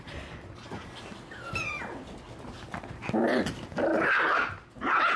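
Shiba Inu puppies play-fighting: a short high whine about two seconds in, then three loud, rough bursts of growling and yapping.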